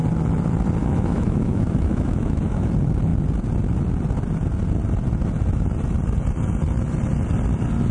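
Ducati Multistrada motorcycle running steadily at road speed, its engine and tyre noise mixed with wind rushing over the microphone.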